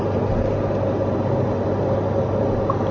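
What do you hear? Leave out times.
Melted butter sizzling in a steel frying pan on an induction hob, with a faint steady hum.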